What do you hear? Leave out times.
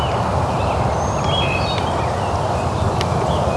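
Steady outdoor background noise.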